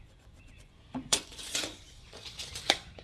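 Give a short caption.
Portable jobsite table saw starting up and running loudly and steadily, cutting 2x3 lumber to length. Before it starts there are only light clicks and taps of measuring and pencil-marking the boards.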